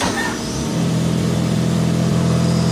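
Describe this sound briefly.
Steady low hum of machine-shop machinery.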